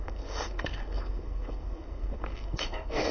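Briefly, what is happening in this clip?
Close-miked eating of hot and sour glass noodles.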